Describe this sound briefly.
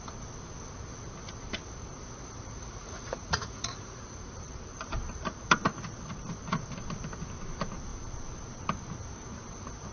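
A faint, steady high insect trill, like crickets, runs throughout. Over it come scattered small metallic clicks and taps as wire strippers and a screwdriver work a ground wire under a terminal screw.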